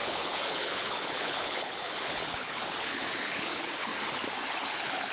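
Rushing water of a mountain stream and waterfall: a steady, loud rush.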